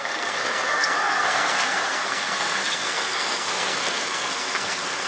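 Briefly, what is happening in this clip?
Model railway goods train running on the layout: the locomotive's small electric motor and the wheels on the rails make a steady running noise.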